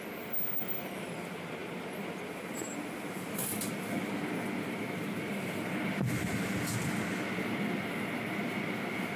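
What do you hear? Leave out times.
Automatic tunnel car wash machinery running: cloth-strip brushes and foam applicators working over a car, with a steady mechanical rumble and a faint high whine.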